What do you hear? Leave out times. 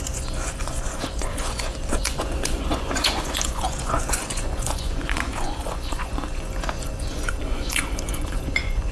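A person biting and chewing crisp raw vegetables close to the microphone: a run of crunches.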